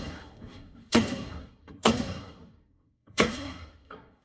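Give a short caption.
Pneumatic stapler firing staples through plywood ceiling panels into wooden rafters.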